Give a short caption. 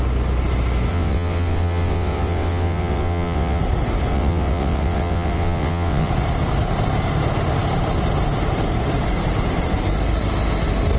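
Honda X-ADV 750's parallel-twin engine and dual-clutch transmission running while the bike is ridden and accelerates, under road and wind noise, recorded to show the dealer a transmission noise.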